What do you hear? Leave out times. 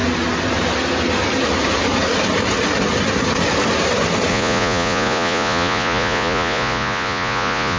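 Lionel O-gauge toy trains running on three-rail tubular track.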